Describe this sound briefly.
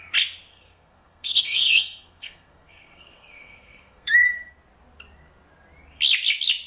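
Orange-headed thrush (anis merah) singing loudly in short, varied phrases of whistles and chirps.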